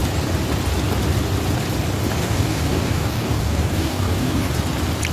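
Steady rain falling, an even hiss with a single faint click about four and a half seconds in.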